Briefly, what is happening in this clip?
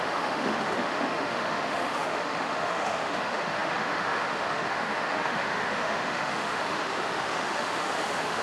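Steady city street noise with a Basel BVB tram rolling slowly along its tracks. It is an even hum and hiss with no distinct events.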